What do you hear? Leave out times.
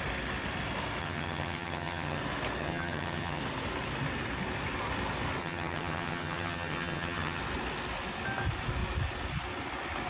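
Several robot vacuums running at once on a tabletop, a steady whir of their motors and brushes.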